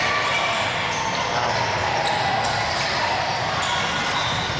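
Gym sound of a youth basketball game in play: a basketball dribbled on the court and players moving, over a steady murmur of voices in the hall.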